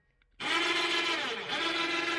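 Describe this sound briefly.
Electric winch motor, worked from a pendant remote, raising and lowering the saw head of a homemade band sawmill.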